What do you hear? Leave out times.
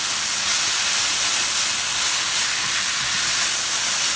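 Shredded cabbage and carrot frying in a stainless steel skillet on medium heat: a steady sizzle, with a plastic spatula stirring and a few soft knocks against the pan.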